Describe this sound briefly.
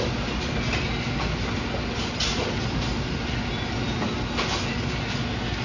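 AMF A-2 bowling pinsetter cycling and setting a fresh rack of pins, a steady, quiet mechanical hum with a few sharp clicks.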